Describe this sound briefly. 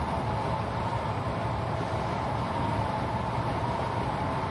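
Steady engine and road noise from inside a semi-truck cab driving on wet city streets.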